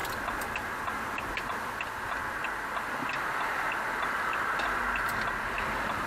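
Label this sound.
turn signal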